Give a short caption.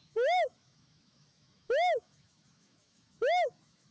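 Uncal cuckoo-dove lure call.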